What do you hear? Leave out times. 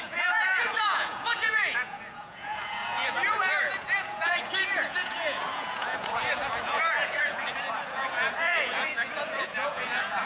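Ultimate frisbee players' voices, several people talking and calling out at once with their words overlapping.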